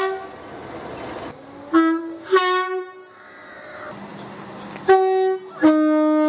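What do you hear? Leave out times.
Two-tone horn of a Southern Class 377 Electrostar electric train sounding a run of short toots in alternating high and low notes, about eight in all.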